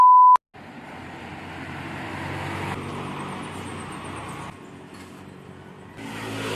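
A loud, steady test-tone beep lasting about a second. Then road traffic: passing motor vehicles whose noise swells, fades and swells again near the end.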